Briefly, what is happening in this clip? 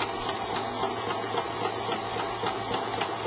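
LEGO XL motor running steadily, driving the pneumatic pump that works the garbage truck's compactor cylinders.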